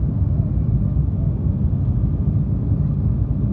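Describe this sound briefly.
Jet airliner's engines spooling up for the takeoff roll, heard inside the cabin: a deep, steady rumble with a thin whine slowly rising in pitch.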